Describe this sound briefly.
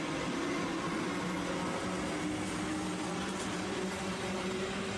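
Recording of a real NS Koploper (ICM) electric multiple unit pulling away from a station: steady rolling noise with traction-motor tones that climb slowly in pitch as it gathers speed.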